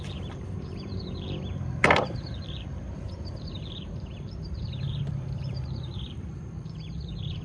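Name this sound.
bird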